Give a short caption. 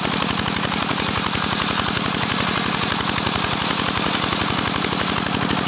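Homemade engine-driven circular sawmill running steadily while its blade rips a teak plank lengthwise.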